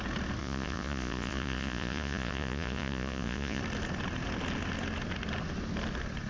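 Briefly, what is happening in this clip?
Briggs & Stratton LO206 single-cylinder four-stroke kart engine running hard from on board at racing speed, its note rising and falling as the kart goes through the corners.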